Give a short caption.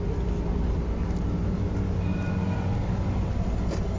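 Electric light rail tram.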